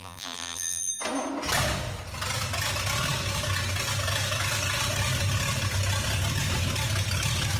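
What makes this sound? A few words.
boat engine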